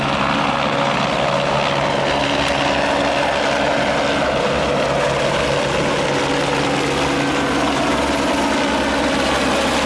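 Light helicopter flying low and close past, its rotor and engine sound loud and steady throughout.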